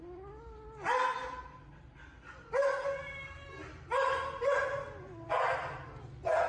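Baby kittens giving short, loud cries about once a second, six in all, with a softer drawn-out meow near the start.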